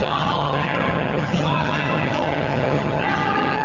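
Footballers' shouts and calls across a training pitch, with the thuds of a football being kicked and passed. One sharp kick stands out about one and a half seconds in, and a long held call comes near the end.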